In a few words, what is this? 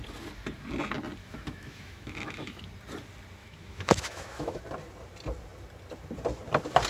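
car trim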